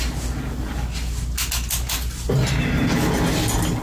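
A quick run of about four sharp clicks about one and a half seconds in: power switches on the back of a 500-series rack and a Maag EQ being flipped on, over a low steady hum of the powered gear and some rustling of movement.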